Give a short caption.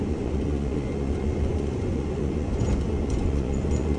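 Cab running noise of a Scania OmniLink city bus driving along: a steady low engine and drivetrain hum with tyre noise on a wet road, and a faint steady high whine.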